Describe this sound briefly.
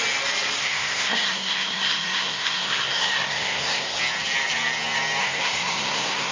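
Two-stroke chainsaws running and revving up and down as they cut into wood.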